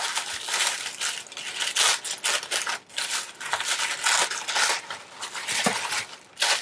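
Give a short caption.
A cardboard shipping box being opened, with a short scrape and a few sharp clicks.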